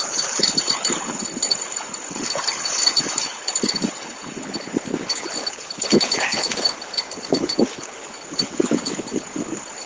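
Irregular knocks, rustles and handling noise as a hooked blue catfish is reeled in and scooped up in a landing net at the water's edge. Under it runs a steady, high, pulsing chorus of night insects.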